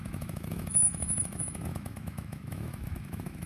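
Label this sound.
motorcycle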